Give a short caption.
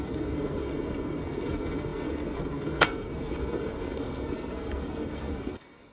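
Electric kettle switched on with a click.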